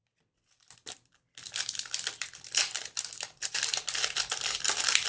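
Crinkling and tearing of a trading-card pack wrapper as a pack of hockey cards is opened. A couple of faint clicks come about half a second in, then a long stretch of dense crinkling that stops suddenly near the end.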